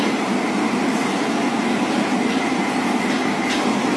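Steady rattling noise of a train running on rails, with three faint clacks about a second and a quarter apart.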